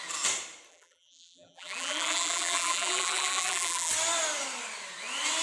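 Kyuho K-282 electric hand planer (580 W, 16,500 rpm) starting up about two seconds in and planing a wood block, its motor pitch sagging and recovering twice as it takes the cut. It cuts without any screech, a sign that the stock blades are very sharp.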